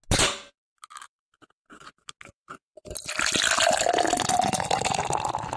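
A beer bottle opened with one sharp pop, followed by a few faint clicks. About three seconds in comes beer pouring and fizzing, with a steady stream of crackling bubbles.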